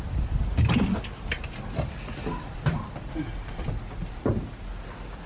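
A few irregular knocks and thumps, the loudest about a second in, from bluefish being handled in a fiberglass boat.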